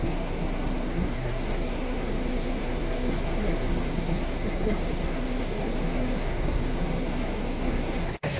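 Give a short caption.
Floodwater rushing across a road in a torrent.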